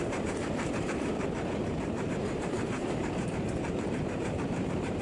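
Steam-hauled train running, heard from a carriage window of the train hauled by 45407 Lancashire Fusilier: a steady dense rumble of the train with a faint regular beat through it. The sound cuts off suddenly near the end.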